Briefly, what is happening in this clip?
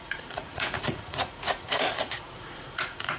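Small screwdriver turning the screws that hold a laptop's SSD in its bay, loosening them: irregular small metallic clicks and ticks, with a few sharper taps.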